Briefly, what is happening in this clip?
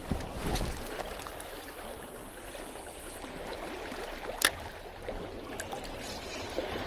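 Seawater lapping and trickling among the stones of a rock seawall, a steady watery wash. A couple of sharp clicks.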